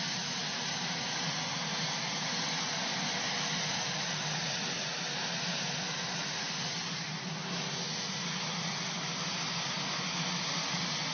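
Marine One, a Sikorsky VH-3D Sea King helicopter, running its turbine engines at ground idle after landing: a steady high-pitched turbine whine over an even engine rush.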